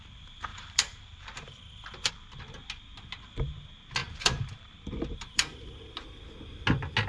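Sharp clicks and dull knocks as a Coleman single-burner portable stove is worked at its ignition knob until the burner lights, with a saucepan being handled over it.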